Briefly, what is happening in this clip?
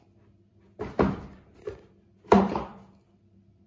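Cardboard boxes knocked, pushed and scraped on a rug by a playing Bengal kitten: a string of irregular thuds and knocks.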